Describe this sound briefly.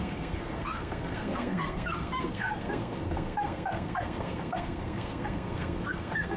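Two-week-old puppies whimpering and squeaking in short, high, falling cries that come in scattered clusters, with faint clicks as the litter crawls about.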